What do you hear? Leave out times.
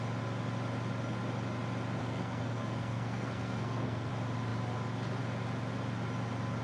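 Engine idling steadily: a constant low drone with a thin, steady whine above it, unchanging throughout.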